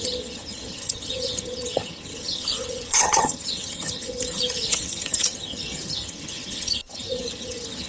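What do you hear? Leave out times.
Kitchen knife cutting up a raw chicken on a wooden cutting board.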